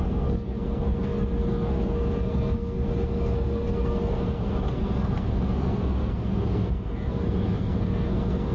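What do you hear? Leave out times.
Cabin noise of a jet airliner rolling out on the runway just after landing: a steady low rumble from the wheels and engines, with a constant hum running through it.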